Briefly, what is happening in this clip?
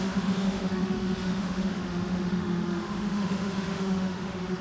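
Racing car engines at high revs as a field of race cars streams past on the circuit, one after another, with swells as individual cars go by.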